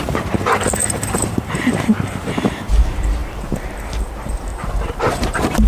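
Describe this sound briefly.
A golden retriever playing in snow, with irregular crunching steps through the snow.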